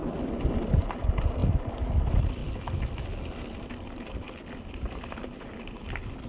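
Mountain bike rolling over a gravel path: tyre crunch with scattered clicks and rattles from the bike, and wind buffeting the microphone, heaviest in the first half.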